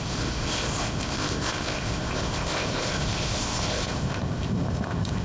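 Close-up chewing and mouth noises from a mouthful of toasted meatball sub, with one sharp, loud click near the end.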